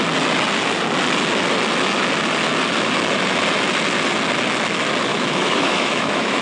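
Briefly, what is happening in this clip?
GE J79 turbojet engine running steadily at ground idle, a loud, even rushing roar heard from about 50 yards away.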